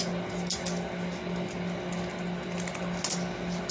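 Small, sharp plastic-and-metal clicks from a Phillips screwdriver working the screws out of an instrument-cluster display's circuit board. There are four or five separate ticks spread out, the last near the end as the screwdriver is set down on cardboard.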